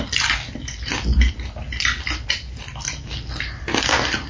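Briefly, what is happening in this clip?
Close-miked chewing of pizza, soft irregular crunching and mouth sounds.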